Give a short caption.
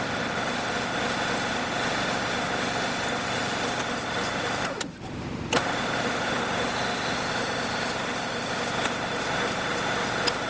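Drill press motor running steadily while its bit drills holes into an aluminum plate.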